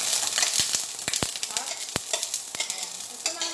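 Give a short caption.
Butter sizzling as it melts in a hot stainless steel frying pan, stirred with a metal slotted spatula that clicks against the pan several times.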